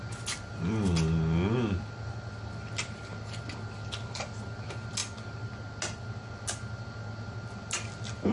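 A person eating fried chicken close to the microphone: wet mouth clicks and lip smacks scattered throughout, with a hummed "mmm" of enjoyment lasting about a second starting about half a second in, and another short hum near the end.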